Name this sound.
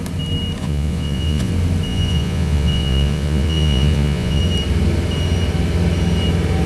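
road roller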